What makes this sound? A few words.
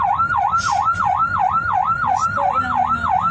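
siren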